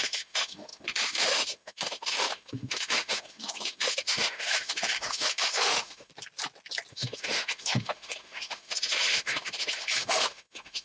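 Foil trading-card pack wrappers crinkling and being torn open, with the cards inside handled, in faint irregular rustles.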